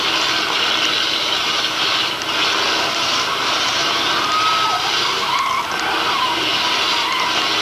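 Eight-cylinder demolition derby cars running hard and spinning their tyres, heard as a steady thin roar through a small playback speaker, with a few short squeals about halfway through.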